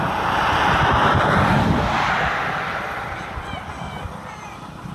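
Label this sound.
goose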